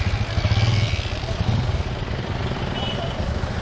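Street traffic with a motorcycle engine running close by, loudest for the first second or so and then fading. Under it is a steady rough rumble of wind and road noise from riding a bicycle.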